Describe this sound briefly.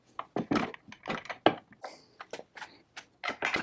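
Cast-iron and steel parts of a Foley Automatic Filer Model 61 saw sharpener being handled and fitted by hand: irregular metallic clicks, clinks and short scraping rasps, with denser clusters of handling now and then.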